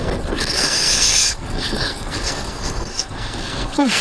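Motorcycle riding over a rough, rocky gravel track: engine running under a steady, loud rumble of wind buffeting the microphone and tyres over stones.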